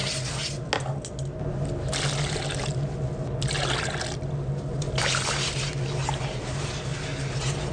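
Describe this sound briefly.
Running water, a steady rush that drops out abruptly several times, over a steady low hum.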